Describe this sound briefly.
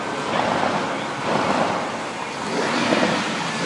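Modified cars driving off one after another, their engines accelerating hard past with rising pitch.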